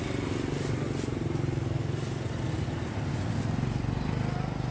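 A small engine running steadily at idle, with a low, even hum and street noise over it.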